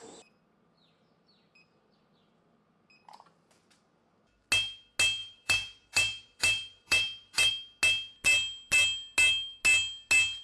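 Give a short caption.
Hand hammer striking red-hot steel on an anvil.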